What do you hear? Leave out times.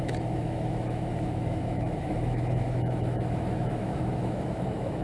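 An engine idling close by.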